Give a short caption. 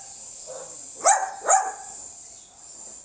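A small dog barking in short yaps, about nine in all and often in quick pairs, over a steady high hiss of crickets.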